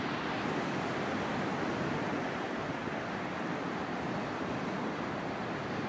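Steady wash of Baltic Sea surf breaking on a sandy beach, an even rushing noise with no distinct strokes.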